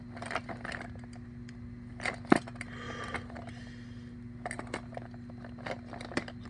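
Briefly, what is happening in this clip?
Bic-style disposable plastic lighters clacking and rattling against one another as a hand shifts them around in a packed plastic tub: irregular sharp clicks with a few louder knocks.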